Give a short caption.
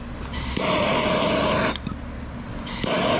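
Handheld propane torch flame rushing as it is swept over window tint film to heat-shrink it, while a hard card is pressed and dragged across the film.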